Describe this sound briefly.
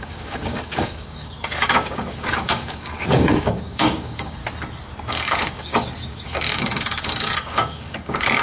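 A large 1-5/16-inch steel socket clinking onto the Pitman arm nut, with a long-handled ratchet clicking in short runs as it is set on the nut.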